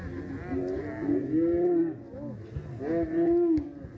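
Voices shouting in long, drawn-out cries across the pitch, loudest about halfway through and again near the end, with a single sharp knock of a football being kicked just before the end.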